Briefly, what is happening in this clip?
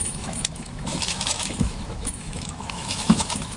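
Water knocking against the hull of a small fishing boat in irregular low thumps.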